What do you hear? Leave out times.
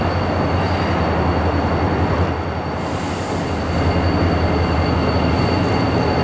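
Norfolk Southern GP40-2 diesel-electric locomotive and its train approaching, the engine and wheel noise growing steadily louder.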